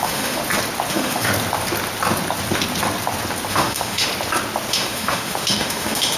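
A saddled horse moving over arena sand: soft hoofbeats with irregular small clicks and creaks from the saddle and bridle.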